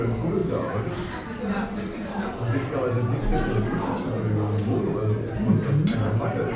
cologne, mainzer str, mainzer hof
inside the mainzer hof restaurant on an early evening
soundmap nrw: social ambiences/ listen to the people in & outdoor topographic field recordings